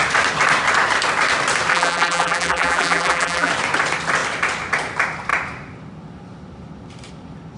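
Audience applauding with dense clapping that stops about six seconds in.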